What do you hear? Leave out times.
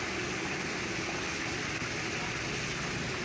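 Whole small birds deep-frying in a wok of hot oil, the oil bubbling and sizzling hard.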